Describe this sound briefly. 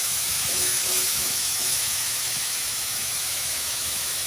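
Seasoned chicken breast fillets sizzling on a hot, oiled cast-iron griddle over a wood fire.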